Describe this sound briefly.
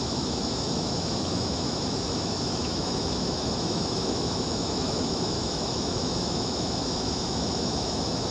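Steady, high-pitched insect chorus over a low, even background rumble.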